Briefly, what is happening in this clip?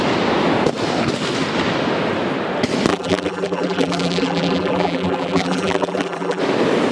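Aerial fireworks display firing an unbroken barrage: many bangs and crackles in quick succession with no pause.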